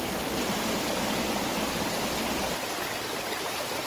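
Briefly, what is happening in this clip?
Forest stream running: a steady rush of flowing water.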